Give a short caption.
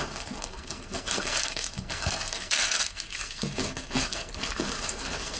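Crinkling and rustling of bags and packaging as electrical wall plates and switches are sorted by hand.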